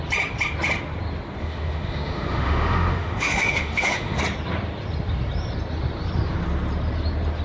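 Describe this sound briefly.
Caucasian squirrels calling.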